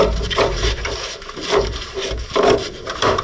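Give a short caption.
Irregular sharp clicks and rubbing of plastic parts and wires as gloved hands work the wiring and plug connectors in the open underside of an electric water heater.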